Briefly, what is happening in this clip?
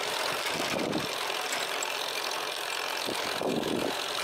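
Bicycle rolling along a paved path: a faint steady hiss with scattered light clicks and rattles.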